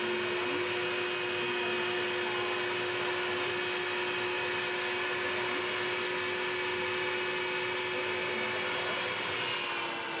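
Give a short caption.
Electric meat grinder's motor running steadily under load while grinding soft food, a constant pitched whine.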